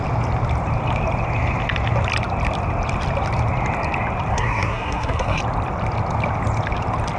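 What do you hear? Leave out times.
River current washing and lapping around a wading angler, a steady rush of flowing water.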